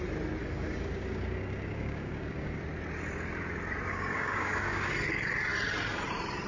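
Highway traffic: a steady engine hum, with one vehicle swelling past, loudest about five and a half seconds in.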